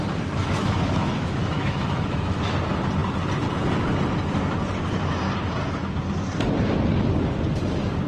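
Hitachi ZX870 high-reach demolition excavator working under load, its engine running steadily while concrete crunches and debris falls from the silo walls. One sharp bang of breaking or falling concrete about six seconds in.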